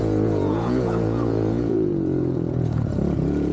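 Kawasaki KLX110 pit bike's small single-cylinder four-stroke engine revving under load on a lap, its pitch rising and falling over and over as the throttle is opened and eased.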